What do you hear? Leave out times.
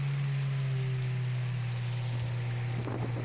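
Small river boat's motor running steadily under way, with water rushing and spraying along the hull.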